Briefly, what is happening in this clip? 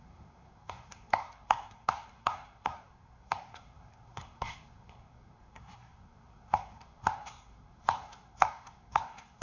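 Chef's knife dicing tomato on a plastic cutting board.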